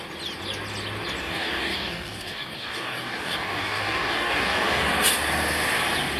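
Motor vehicle engine running nearby, its hum swelling through the middle and easing off near the end, with a few bird chirps.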